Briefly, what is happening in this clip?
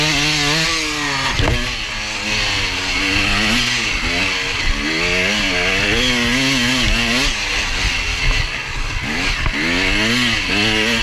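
KTM 250 EXC enduro motorcycle engine heard from on board, revving up and falling back over and over as it accelerates and shifts round the track.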